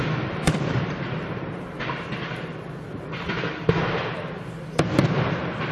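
Professional fireworks display: aerial shells bursting overhead, with several sharp bangs (about five, two of them close together near the end) over a continuous rushing noise of launches and bursts.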